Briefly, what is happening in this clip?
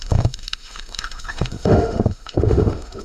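Water splashing and bubbling against a GoPro camera as snorkelers swim near the surface.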